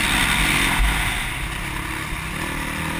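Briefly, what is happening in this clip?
Motocross bike engine heard from an on-board camera, revving up hard and falling back over and over as the rider accelerates, shifts and closes the throttle.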